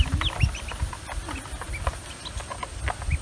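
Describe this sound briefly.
Newly hatched ducklings peeping, many short high calls overlapping in quick succession, with soft thumps and scuffling as they move about in a plastic basin.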